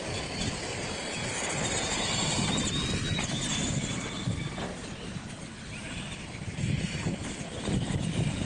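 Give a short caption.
Radio-controlled monster truck running on a dirt track, its motor giving a high whine that wavers with the throttle over a steady outdoor rumble.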